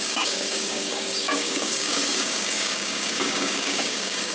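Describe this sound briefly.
Cabbage and chickpea sabzi sizzling in a steel kadai while a wooden spatula stirs and scrapes it, with a few light knocks of the spatula against the pan.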